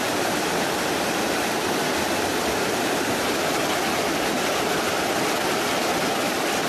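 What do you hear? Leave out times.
Shallow mountain stream rushing over rocks and stones.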